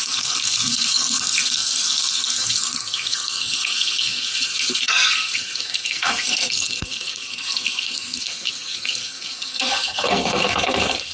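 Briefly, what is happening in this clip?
Hot oil sizzling steadily as potato fries deep-fry in a pan, with breaded cutlets frying beside them.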